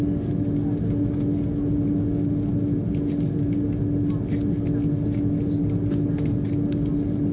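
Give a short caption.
Airbus A330 cabin noise while taxiing: the engines run at low thrust with a steady hum over a low rumble.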